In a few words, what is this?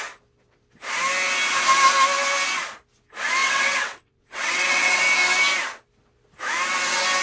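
power tool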